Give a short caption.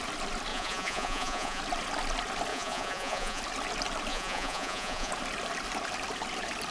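Steady trickling, running water.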